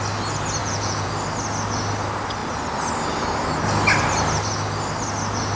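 Outdoor ambience: small birds chirping in repeated short trills over steady background noise and a low hum.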